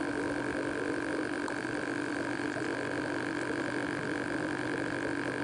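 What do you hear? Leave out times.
A steady, unchanging hum holding two fixed pitches, one low and one higher.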